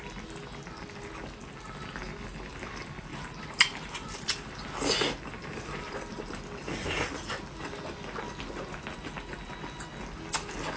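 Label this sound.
eating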